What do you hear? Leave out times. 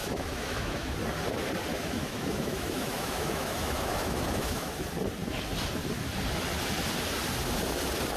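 Storm waves crashing against a sea wall and spraying over the railing, with strong wind buffeting the microphone.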